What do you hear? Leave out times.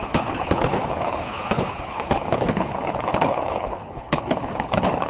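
Fireworks display: a dense, continuous string of sharp bangs and crackles from bursting shells, many reports close together.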